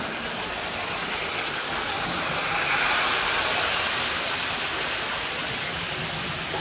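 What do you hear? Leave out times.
Red sauce poured from a large steel ladle into a big cauldron of soup.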